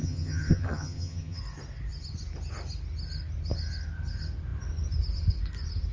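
Outdoor ambience: high chirping repeating throughout, with a few bird calls and a low wind-like rumble. A sharp click comes about 0.5 s in.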